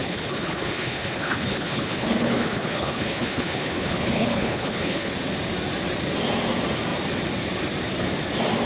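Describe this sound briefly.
Steady, loud machinery roar with no clear rhythm or change in pitch, with a few faint voices in the background.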